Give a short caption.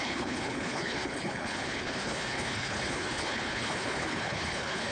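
Express train of LHB coaches approaching at high speed and growing louder.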